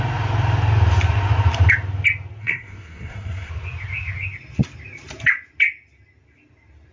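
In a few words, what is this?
bulbul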